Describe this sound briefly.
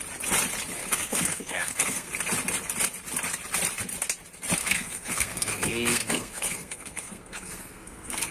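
Mesh keepnet full of tilapia hauled up out of the water onto a wooden raft: water splashing and streaming off the netting, with knocks and rustling as the net is set down on the boards.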